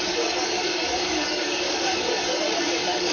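Steady static hiss from an analog TV set's speaker, with a faint steady tone under it. The TV is tuned to a weak, distant channel 3 signal arriving by sporadic-E skip, and the sound has dropped out into noise.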